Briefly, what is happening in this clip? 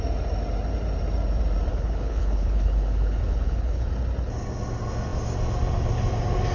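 A string of BNSF diesel locomotives rolling past close by: a steady low engine rumble with the sound of wheels on the rails.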